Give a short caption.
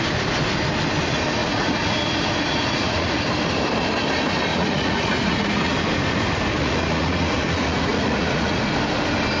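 Freight cars of a long mixed freight train rolling past: a steady rumble of steel wheels on rail, with clickety-clack as the wheels cross the rail joints.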